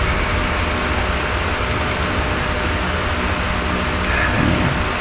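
Scattered faint computer mouse clicks, single and in quick small groups, over a steady hiss and low hum.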